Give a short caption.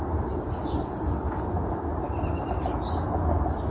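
Backyard songbirds calling.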